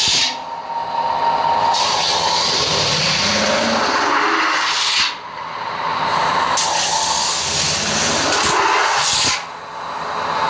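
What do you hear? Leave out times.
CNC metal spinning machine forming a stainless steel blank into a cake pan: a loud hiss of the roller working the spinning disc.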